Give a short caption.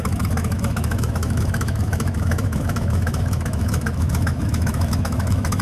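Hot rod V8 engine idling with a loud exhaust: a steady low rumble made of rapid exhaust pulses.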